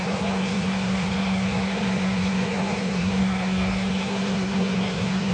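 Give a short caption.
Dallara SF14 Super Formula car's Toyota 2.0-litre turbocharged four-cylinder engine running steadily during its warm-up. The sound is loud and even throughout, with no revving.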